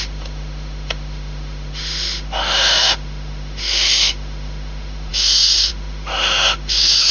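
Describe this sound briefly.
Barn owls hissing in the nest.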